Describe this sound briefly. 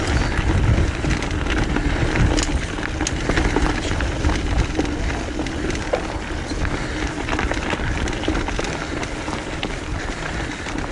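Mountain bike rolling down a dirt and gravel forest singletrack.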